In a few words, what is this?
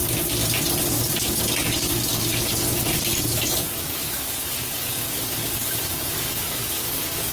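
shower head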